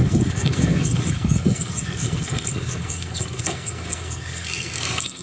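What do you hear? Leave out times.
Cyclocross bike ridden over rough ground, heard from the rider's camera: a steady rumble of tyres and wind on the microphone, with a faint, rapid, regular ticking.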